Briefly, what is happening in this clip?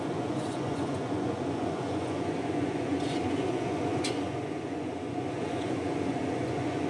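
Steady mechanical hum over a wok of corn and egg soup with fish fillet simmering on the stove, broken by a few sharp clicks.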